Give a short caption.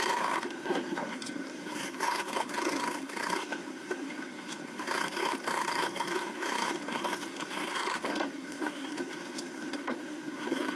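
A hand blade sawing through the wall of an expanded polystyrene (thermocol) box, making rasping, scraping strokes. The strokes come in bursts with short pauses between.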